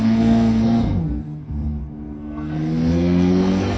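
Car engine accelerating hard, its pitch climbing, falling away at a gear change about a second in, then climbing again through the second half.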